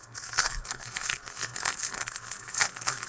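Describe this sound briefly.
Trading-card pack wrapper crinkling and tearing as the pack is opened, a dense run of irregular crackles with a few louder snaps.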